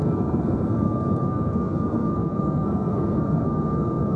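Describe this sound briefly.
Steady cabin noise inside a Bombardier CRJ900 airliner in flight: the even roar of its rear-mounted General Electric CF34 turbofan engines and the airflow, with a steady high whine running through it.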